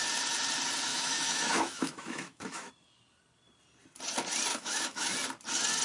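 Cordless drill boring holes through the wall of a soft plastic bucket: one steady run of about two seconds, a few sharp clicks, a short pause, then a series of short bursts as the drill is pulsed through the next hole.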